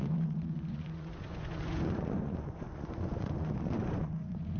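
The brushless electric motor and propeller of a Carbon-Z Cessna 150 radio-controlled model plane running in flight, a steady hum with wind noise on the microphone.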